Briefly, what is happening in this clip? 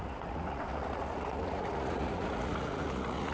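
Wind and road noise from a bicycle-mounted camera while riding.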